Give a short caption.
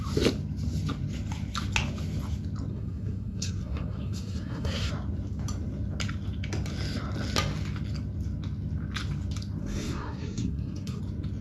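A person eating meatballs in soup with a spoon: quiet chewing and mouth sounds with scattered short clicks, a few of them louder.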